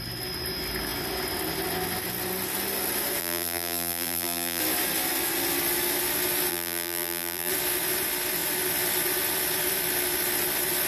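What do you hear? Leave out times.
A G-rotor dry sump oil pump on a flow bench, spun up toward 9,000 RPM with no relief valve.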